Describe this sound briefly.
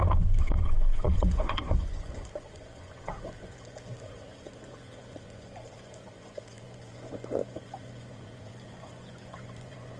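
Underwater rumble of water rushing over a speargun-mounted camera as a freediver swims up from depth, with a few knocks and gurgling bubble sounds.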